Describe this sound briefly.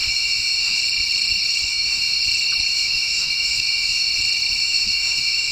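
Night chorus of crickets and other insects: steady, high-pitched trilling in several overlapping pitches.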